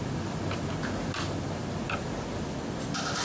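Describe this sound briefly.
Light clicks and taps of small objects handled on a desk.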